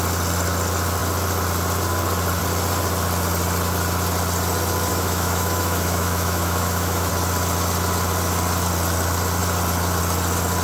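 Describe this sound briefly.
Case tractor's engine running steadily as it pulls a four-bottom moldboard plow through the field, a constant low drone under plowing load.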